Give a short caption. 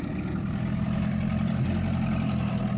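Engines of a Case 580D backhoe and a sunken forklift running as the backhoe pulls the forklift out on a tow rope.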